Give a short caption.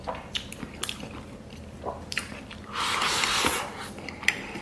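Close-miked chewing and biting: a man eating mouthfuls of rice with braised beef ribs. Wet mouth sounds run throughout, with a few louder slurping bursts and scattered clicks of chopsticks and a metal spoon against a ceramic bowl.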